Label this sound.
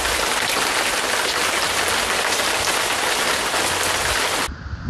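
rain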